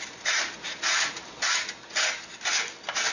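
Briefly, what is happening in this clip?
Sandpaper rolled around a carbon tail boom, rubbing back and forth inside the wooden rear opening of a glider fuselage to sand it out to size. Quick repeated strokes.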